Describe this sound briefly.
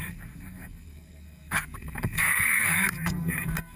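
Water sloshing and slapping against an aluminum boat hull, swelling into several loud splashy surges over a steady low rumble.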